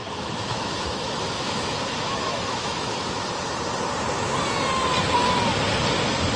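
Small waves breaking on a sandy beach and washing up the shore, the rush of water swelling to its loudest about five seconds in and then easing off.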